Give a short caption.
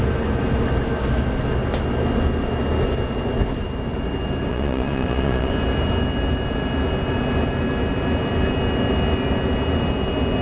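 Cabin noise aboard a 2011 New Flyer D60LFR articulated diesel bus cruising on a freeway: the steady drone of its Cummins ISL9 diesel engine and Allison B500R transmission mixed with tyre and road rumble, with a steady high whine.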